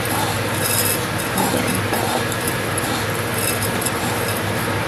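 Hands pressing and turning chicken pieces in breadcrumbs in a ceramic bowl: faint rustling with a few light clinks against the bowl, over a steady low hum.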